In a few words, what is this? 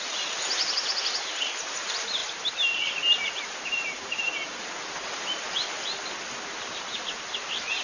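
bird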